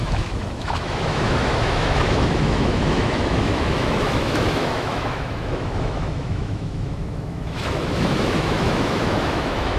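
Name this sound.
ocean surf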